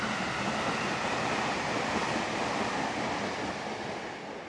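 JR 253-series limited-express electric train running past, a broad rushing noise of wheels on rail that fades over the last second as the train moves away.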